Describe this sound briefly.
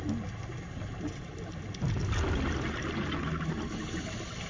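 Underwater scuba breathing through a demand regulator.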